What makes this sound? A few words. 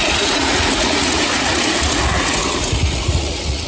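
model steam train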